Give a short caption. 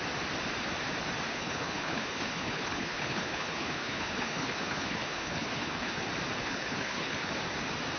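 Steady rush of river water pouring over Brooks Falls, an even, unbroken roar.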